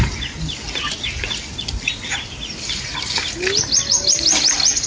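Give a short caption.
Wild birds calling.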